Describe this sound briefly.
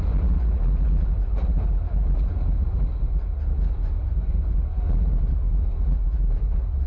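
Loud, steady rumble of a train rolling along the track, heard from aboard the moving car, with scattered knocks through it.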